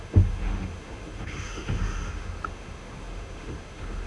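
Kayak on the water during a fish fight: low rumble of water moving against the plastic hull, with a sharp knock about half a second in and a softer one about two seconds in.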